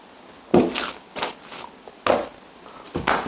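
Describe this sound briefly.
Slime being kneaded and pressed by hand on a wooden table.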